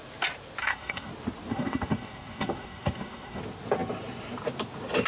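Irregular small metallic clicks and knocks of a spanner working a banjo connector on the inboard diesel's fuel line, tightening it about a quarter of a turn to stop a diesel leak. The loudest knocks come near the end.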